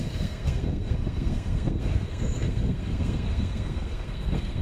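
Passenger train running on the rails, heard from aboard the coach. There is a steady low rumble of wheels and track, a thin, steady high whine, and a few light clicks over the rail joints.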